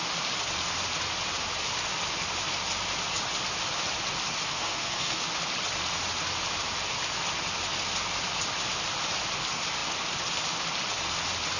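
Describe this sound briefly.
Heavy rain pouring steadily.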